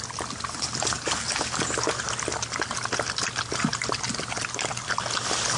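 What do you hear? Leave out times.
A litter of German Shepherd puppies eating together from a stainless steel bowl: a quiet, busy run of small wet clicks and smacks from their lapping and chewing.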